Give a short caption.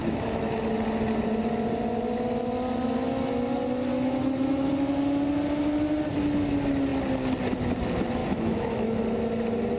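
Onboard sound of a short-track race car's engine at race pace. Its pitch climbs steadily down each straight.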